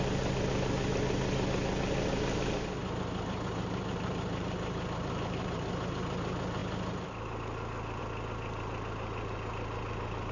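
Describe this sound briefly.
A steady low hum that shifts abruptly a few times.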